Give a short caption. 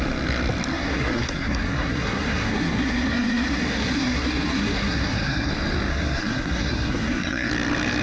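Racing quad's engine running hard, loud and continuous, its pitch rising and falling again and again with throttle and gear changes, over a constant low rumble.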